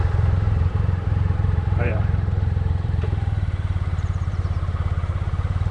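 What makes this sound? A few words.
motorcycle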